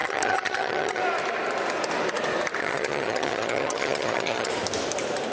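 Audience applauding steadily, with some voices in the crowd.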